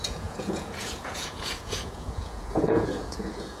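Thin stainless steel wire being drawn through the holes in a wooden beehive frame's side bar. It makes a few faint, scratchy rubs as the hands work the wire and the wood.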